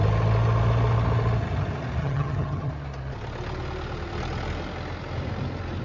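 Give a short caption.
Tractor engine running.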